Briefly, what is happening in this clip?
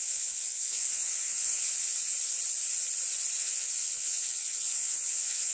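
Oil sizzling in an aluminium pressure cooker as chopped brinjal, tomato and shallots fry: a steady high hiss, with a wooden spatula stirring now and then.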